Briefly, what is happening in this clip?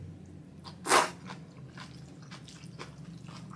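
Close-miked mouth sounds of eating thick ramen noodles: small wet clicks of chewing.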